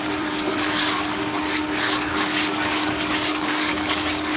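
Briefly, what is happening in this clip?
Chicken curry sizzling in a pan, a steady hiss with a constant hum underneath.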